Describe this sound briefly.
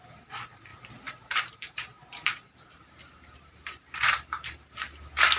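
Irregular short clicks and rustles, some in quick clusters, over a faint steady high tone and a low hum.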